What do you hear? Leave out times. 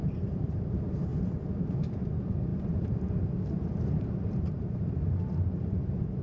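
Cabin noise of an Airbus A340-600 taxiing: a steady low rumble from its four Rolls-Royce Trent 500 engines and the airframe, with faint ticks and rattles over it.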